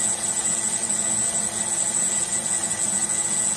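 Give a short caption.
Drill press motor running steadily as a 3/32-inch bit feeds down into the solid brass head of a cartridge case, drilling a pilot hole. A constant high whine sits over the motor's hum.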